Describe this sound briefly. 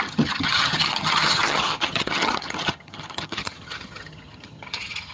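Crinkling and crackling of a small old pouch being handled and opened, with short knocks and scrapes of handling.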